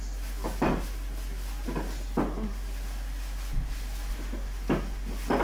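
Soft knocks and thumps, about six, from hands striking together and against the body while signing, the loudest about half a second in and near the end, over a steady low electrical hum.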